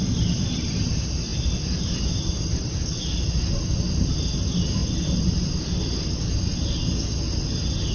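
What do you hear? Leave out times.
Steady chorus of crickets and other insects: a continuous high-pitched trill.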